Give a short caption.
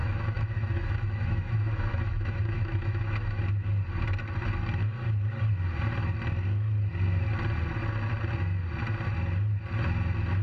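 Engine of a BMW GS adventure motorcycle, heard close from the bike itself, running steadily with no big revs while riding a dirt track.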